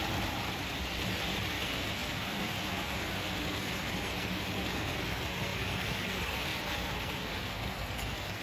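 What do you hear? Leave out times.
Märklin model trains running on the layout's track.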